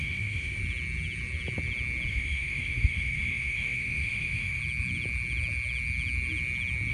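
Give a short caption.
Night-time chorus of calling animals: a steady high-pitched trill with a rapid pulsing call just above it, unchanging throughout, over a low rumble underneath.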